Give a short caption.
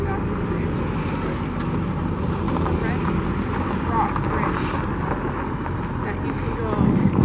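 Indistinct voices of people talking at a distance over a steady outdoor background rumble.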